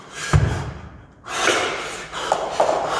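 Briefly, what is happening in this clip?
Man breathing hard in forceful, rhythmic exhales and gasps while doing double kettlebell long cycle with two 24 kg kettlebells.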